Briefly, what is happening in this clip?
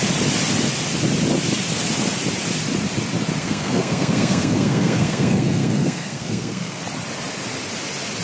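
Strong wind buffeting the microphone over waves washing and breaking onto a rocky shore, in uneven gusts.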